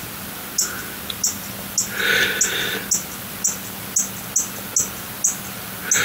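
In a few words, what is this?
cardinal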